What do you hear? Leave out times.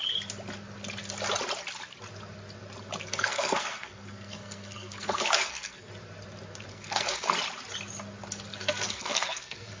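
Giantex EP23113GB top-loading washing machine agitating its load in water.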